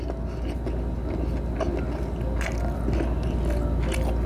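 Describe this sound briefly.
Close-miked chewing and biting of grilled squid, with sharp wet mouth clicks and smacks scattered throughout over a steady low hum.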